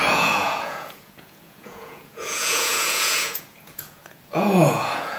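A man breathing hard through his mouth against the burn of a very hot chilli sauce: two long, noisy breaths, then a short pained groan about four and a half seconds in.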